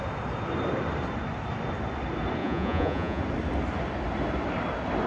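Embraer 175 regional jet's twin turbofans at climb power just after takeoff: a steady rushing roar with a faint high whine.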